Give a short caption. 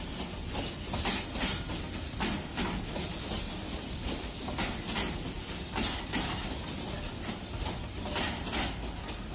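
Toy train's wagons rolling past on the track: a steady running rumble with the wheels clicking irregularly over the rail joints.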